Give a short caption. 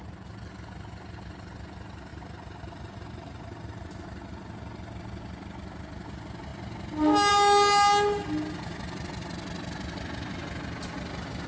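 A KAI CC206 diesel-electric locomotive approaching, its engine running and growing steadily louder as it nears.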